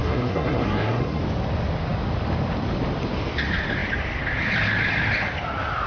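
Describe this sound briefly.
Go-kart driven hard through corners, heard from onboard: steady engine and road rumble.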